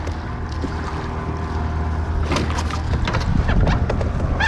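Wind buffeting the microphone over water moving against a kayak hull, with scattered clicks and knocks from the second half on as fishing gear and the kayak are handled.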